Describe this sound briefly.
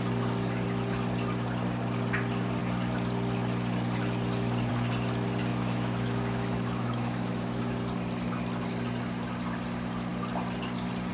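Reef aquarium's water circulation: a steady low hum, as from the tank's pump, under continuous trickling and splashing of water.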